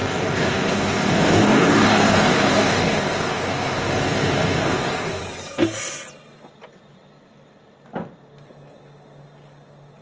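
GMC Sierra 5.3-litre V8 fitted with a K&N cold air intake, running and revved once about one and a half seconds in. The engine then dies away and stops by about six seconds in, with a sharp click as it shuts off and another click a couple of seconds later.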